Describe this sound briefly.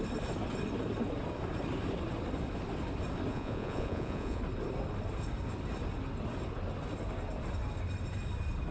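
Alishan Forest Railway narrow-gauge train running along the track, heard from the front of the train: a steady low rumble of wheels and running gear with occasional clicks.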